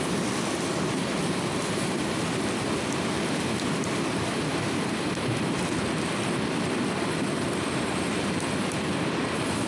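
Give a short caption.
Steady rushing noise with a few sharp ticks scattered through it.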